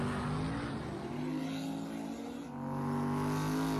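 Drag car's engine revving hard and held at high revs, its pitch climbing and then holding steady, dipping briefly about two-thirds of the way through before settling on a new steady note.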